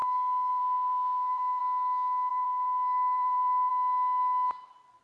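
Steady 1 kHz test tone, the reference beep that goes with television colour bars, played over the hall's speakers. It holds one unchanging pitch for nearly five seconds, then cuts off suddenly, leaving a short echo of the hall.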